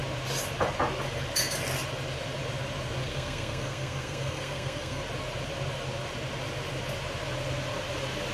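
Steady low hum with a few light clicks about one and two seconds in, from wooden chopsticks on a plate.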